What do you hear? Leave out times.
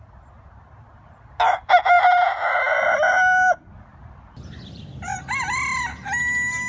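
Roosters crowing.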